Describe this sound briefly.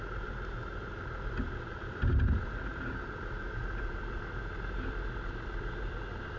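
Underwater recording from a creel resting on the seabed.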